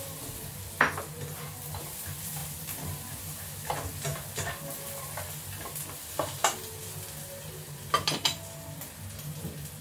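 Pork belly sizzling in a nonstick wok as a spatula stirs it, with scraping and sharp clacks of the spatula against the pan, three in quick succession near the end. A steady low hum runs underneath.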